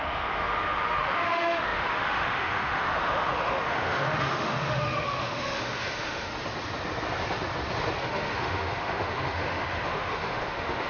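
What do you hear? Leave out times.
EMD WDP-4B diesel locomotive passing close at speed.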